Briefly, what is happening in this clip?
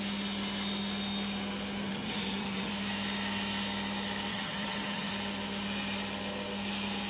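Table saw running steadily with an industrial fine-finish blade ripping through a pine door frame, the dust extractor drawing through the overhead guard.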